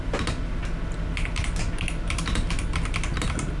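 Computer keyboard being typed on: a run of quick, uneven keystrokes over a low steady hum.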